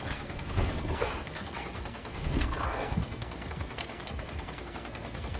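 Rapid automatic fire: a dense, unbroken stream of shots, with louder bursts about half a second in and around two and a half seconds in.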